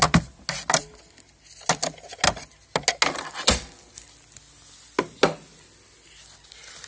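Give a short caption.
Handling noise from a robot vacuum's underside: irregular plastic clicks and knocks, with paper rustling and tearing as confetti and paper scraps are pulled out of its rubber brush rollers.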